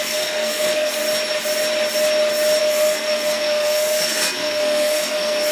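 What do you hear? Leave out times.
Vacuum cleaner running with a steady whine, its nozzle drawn through a husky's shedding coat.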